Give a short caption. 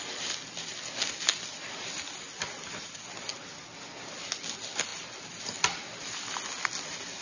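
Black plastic bubble wrap being crinkled and pulled apart by hand: a steady rustle with sharp crackles scattered through it, a few louder snaps standing out.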